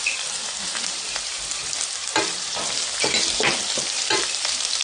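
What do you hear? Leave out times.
Cut green chillies sizzling in hot olive oil over high heat while a wooden spatula stirs them, with a few sharp scrapes and taps of the spatula against the pan.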